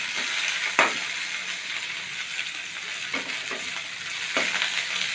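Garlic cloves, green chillies and chopped coriander sizzling in hot oil in a metal kadhai, with a steel spoon scraping against the pan a few times as they are stirred.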